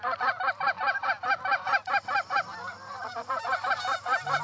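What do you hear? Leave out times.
Canada geese honking in a long, rapid, steady series.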